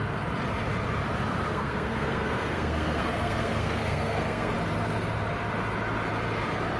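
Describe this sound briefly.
Road traffic passing close by at night: cars and a minibus driving past, a steady mix of engine hum and tyre noise on the road.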